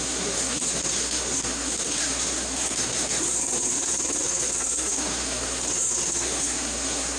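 High-pitched calls of a small bird. First come several thin notes that fall quickly in pitch. About three and a half seconds in there is a rapid, very high trill lasting nearly two seconds, and a shorter trill follows about six seconds in.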